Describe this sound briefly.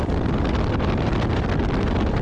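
Nitro Z19 bass boat under way at speed: a steady rush of wind on the microphone over the running outboard motor and the hull on the water.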